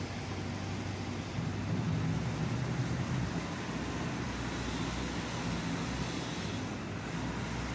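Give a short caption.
Front-loader tractor's engine running steadily.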